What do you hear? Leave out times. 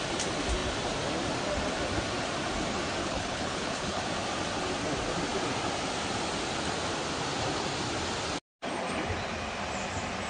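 Steady rush of water from a mountain stream running over rocks.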